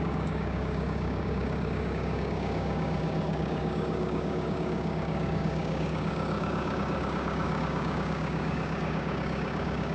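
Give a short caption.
Tractor engine idling steadily.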